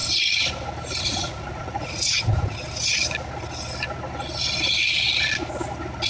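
Hand-held turning chisel cutting into a wooden blank spinning on a motor-driven wood lathe. About six hissing, rasping cuts come one after another, the last one longest, over the lathe motor's steady hum. There is one low thump about two seconds in.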